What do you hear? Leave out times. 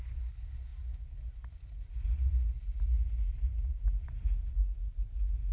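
Wind buffeting the camera microphone: a gusting low rumble.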